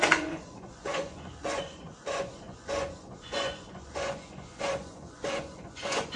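Epson EcoTank ET-4700 inkjet printer printing a sheet of sticker paper. The print-head carriage sweeps back and forth in a steady rhythm, a pass roughly every half second, each pass a short whir.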